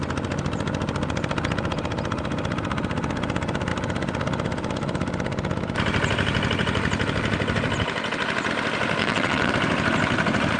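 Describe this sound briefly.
Kubota ZT-series walking tractor's single-cylinder diesel engine running steadily under load as its cage wheels churn through a flooded rice paddy, the tone shifting abruptly a few times.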